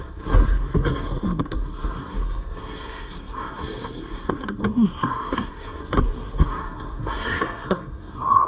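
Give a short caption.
Two grapplers scuffling in a car's back seat: irregular rubbing and shuffling of bodies against the seat upholstery, with frequent knocks and bumps against the car's interior.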